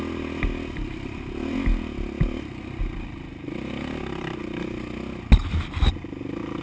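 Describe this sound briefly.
Off-road vehicle engine running at varying throttle on a rough dirt trail, with frequent knocks and clatter as the machine bounces over bumps.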